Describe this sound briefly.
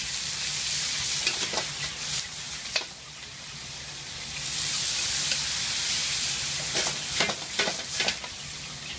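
Noodles, sliced pork and greens sizzling in a hot wok as they are stir-fried, a steady hiss under a low hum.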